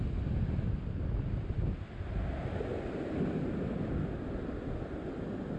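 Rough surf breaking and washing over a rock ledge, with a heavy wash surging up about halfway through. Wind buffets the microphone throughout with a low rumble.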